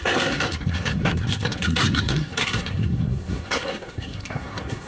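Irregular metal clanks, knocks and rattles of a 120mm mortar being handled and swung back in on its carrier, over a low rumble that fades about four seconds in.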